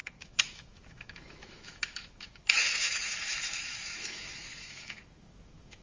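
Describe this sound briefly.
Light clicks and taps of small die-cast metal model cars being handled in the fingers, doors and parts clicking.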